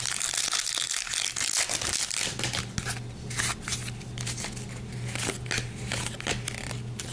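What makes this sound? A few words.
trading cards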